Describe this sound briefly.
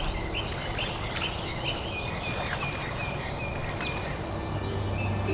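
Birds chirping in short repeated calls over a low, steady rumble of water and wind.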